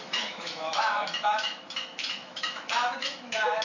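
Metal kitchen utensils (ladles, spatulas, tongs) clanging and scraping against steel woks and pots in a quick, roughly even beat, about four strikes a second, with voices calling out over it.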